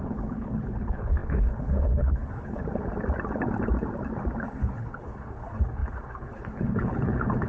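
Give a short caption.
Muffled underwater noise of scuba diving: a diver's regulator breathing.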